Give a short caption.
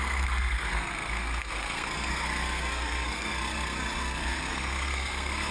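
Go-kart engine running hard on a lap, its pitch rising and falling through the corners, under heavy rumble of wind and vibration on the kart-mounted microphone.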